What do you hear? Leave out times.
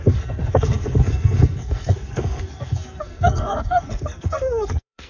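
A litter of pit bull-type puppies scrambling out of a plastic dog house.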